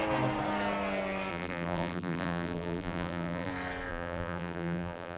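Engine of a radio-controlled model aircraft flying overhead: a steady drone whose pitch falls slowly as it goes.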